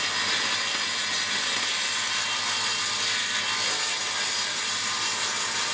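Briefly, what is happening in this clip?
Table saw ripping a thin strip of wood.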